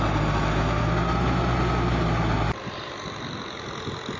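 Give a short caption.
Diesel tractor engine running steadily while pulling a rotary tiller through deep paddy mud.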